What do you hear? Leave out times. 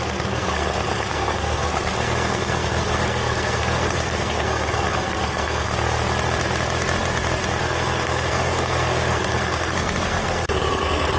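Old 100cc two-stroke scooter engine running on its first start after its carburetor was cleaned. It idles steadily.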